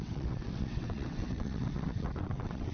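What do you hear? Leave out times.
Greater Anglia diesel multiple unit moving past under power, its diesel engines giving a steady low drone over rapid wheel clatter on the rails.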